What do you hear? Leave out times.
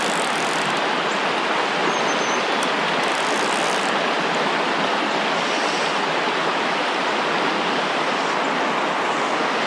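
Creek water running steadily over a rocky riffle: a constant, even rush of flowing water.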